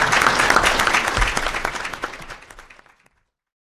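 Audience applauding, thinning out and cut off abruptly about three seconds in.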